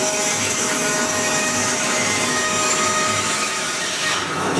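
Band sawmill blade running through a log in a lengthwise cut: a steady, loud sawing hiss with a whine in it. The high part of the hiss eases about four seconds in.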